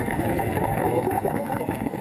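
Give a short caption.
Scuba divers' exhaled air bubbling out of a regulator underwater.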